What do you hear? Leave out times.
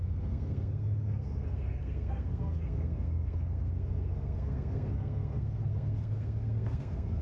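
Volvo B7TL double-decker bus's six-cylinder diesel engine running on the move, heard from the lower deck, its note rising and falling as the bus pulls and eases off.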